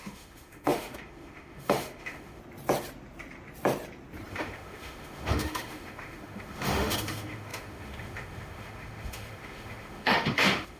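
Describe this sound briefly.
Metal spoon clinking and scraping against a ceramic bowl as chopped boiled egg is mixed, in irregular light taps.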